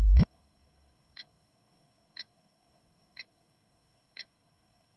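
Small alarm clock ticking once a second. At the start, a loud deep rising swell builds into one tick and cuts off sharply.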